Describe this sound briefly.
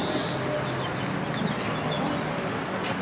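Small birds chirping and singing, many short quick calls, over a steady low rumble.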